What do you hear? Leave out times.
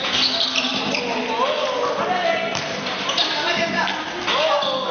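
Live basketball court sound: several voices shouting and calling over one another, with the ball bouncing on the court and short sharp clicks from play.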